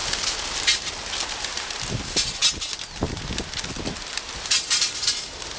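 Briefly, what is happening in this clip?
A large flock of racing pigeons taking off together from a transport truck's crates: a dense, rain-like rush of many flapping wings, broken now and then by sharp clatters.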